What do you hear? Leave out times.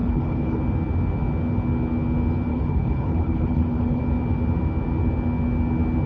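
Airbus A320 cabin noise in flight: a loud, steady jet drone with a slow, regular pulsing in its low hum.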